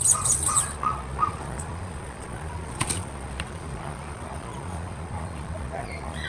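A small bird chirping in a rapid, high twittering burst for about a second and a half near the start, with a faint falling call later, over steady outdoor background noise.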